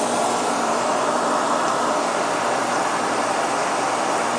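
Milling machine running an inch-and-a-half end mill as it is hand-fed into the face of a chrome-plated 1045 steel pad, under the steady hiss of NogaCool mist coolant.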